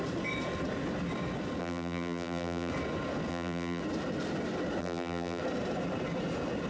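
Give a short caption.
A grade-crossing bell rings steadily while a diesel locomotive approaches.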